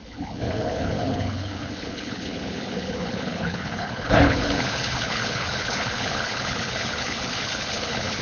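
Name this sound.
water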